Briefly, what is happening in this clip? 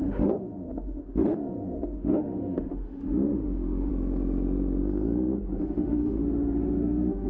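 Motorcycle engine ridden hard with the dB killer taken out of its exhaust.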